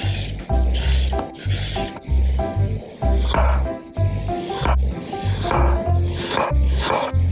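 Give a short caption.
A Y-shaped vegetable peeler scraping the skin off a carrot in a few quick strokes.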